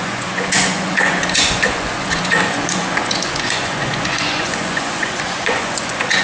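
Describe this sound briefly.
Steel saw chain clinking and rattling in irregular clicks as it is handled and worked around a pole-saw guide bar and drive sprocket, over a steady low hum.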